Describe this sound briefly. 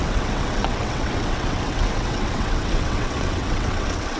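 Steady rumble of a pickup truck driving on a dirt road, with tyre noise, heard from its open side window, with wind buffeting the microphone.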